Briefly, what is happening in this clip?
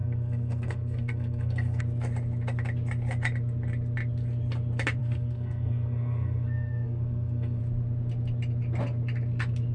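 Scattered small clicks and taps of a camera lens being handled and turned in the hands, over a steady low hum.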